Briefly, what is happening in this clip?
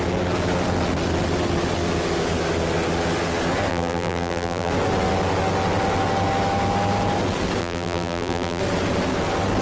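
Kawasaki Ninja 300 parallel-twin engine at racing revs. Its pitch climbs through each gear and drops back at each shift or braking point, several times over, under heavy wind rush on the bike-mounted camera.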